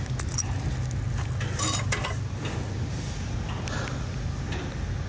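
Light metallic clinks and rattles of scrap metal on a magnet-fishing magnet, with a few sharper ones about one and a half seconds in, over a steady low rumble.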